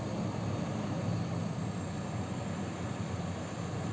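JCB 4DX backhoe loader's diesel engine running steadily as the machine drives slowly forward, a low even drone.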